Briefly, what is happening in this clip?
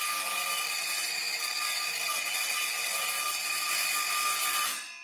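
Small circular saw running with a steady, high whine as its blade is guided across a plastic housing for a shallow cut about a millimetre deep.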